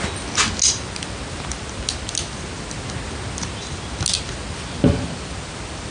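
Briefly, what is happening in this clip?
Plastic Lego bricks clicking as pieces are pressed together and handled: about seven scattered small snaps.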